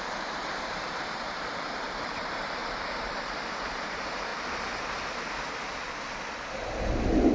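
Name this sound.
ambience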